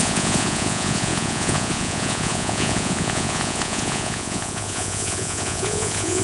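Miniature steam train, a small locomotive with its passenger carriages, running along the track: a steady clatter of wheels and exhaust beats that slowly fades as it draws away.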